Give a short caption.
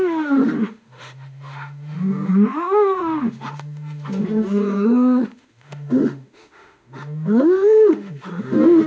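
Several bulls bellowing over a dead cow: long, loud calls that rise and fall in pitch, overlapping and following one another with short gaps.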